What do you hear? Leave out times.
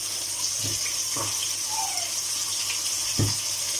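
Milkfish (bangus) frying in oil in a pan: a steady sizzle with a few scattered pops.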